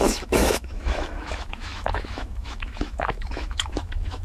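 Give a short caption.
Close-miked biting and chewing of juicy watermelon flesh: wet crunching and crackling throughout, with the spoon scraping into the melon.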